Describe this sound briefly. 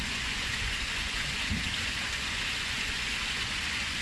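Water from a stepped stone cascade fountain spilling down the steps into a pool: a steady splashing rush, with a few brief low rumbles.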